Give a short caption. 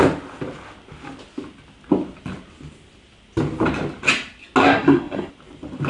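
Thick cardboard game boards being unfolded, handled and set down on a wooden table: an irregular run of soft knocks, slaps and brief sliding rustles with short quiet gaps between them.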